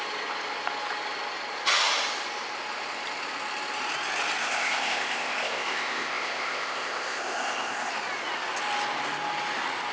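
City buses running as they pull through a bus station, with a steady engine whine. About one and a half seconds in, a sudden loud hiss of compressed air from an air brake fades away within half a second.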